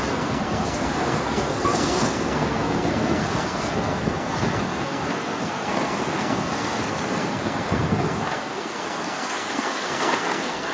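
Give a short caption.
Strong wind buffeting the microphone over choppy water, with waves splashing and slapping.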